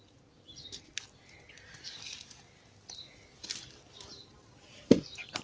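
Gear being handled by hand: scattered soft rustles and small clicks from the gloves and helmet, with one sharper knock about five seconds in.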